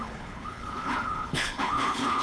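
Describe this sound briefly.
A person whistling an aimless tune, one pure tone wandering up and down in short phrases.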